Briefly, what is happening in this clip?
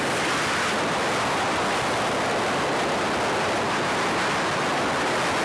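Loud, steady wind noise buffeting the microphone of a camera on a sport motorcycle moving at road speed.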